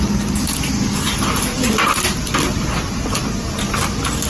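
A plastic shopping basket lifted off a stack and set onto a metal shopping cart: a sharp click, then a louder clatter about two seconds in and a few lighter knocks, over a steady low hum.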